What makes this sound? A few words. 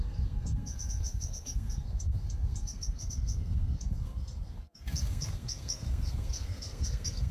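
chirping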